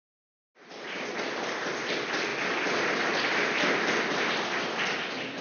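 Audience applauding; it starts abruptly about half a second in and holds steady.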